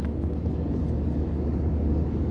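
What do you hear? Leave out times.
Airbus A320 cabin noise in flight, heard from a window seat over the wing: a steady, deep jet-engine and airflow rumble.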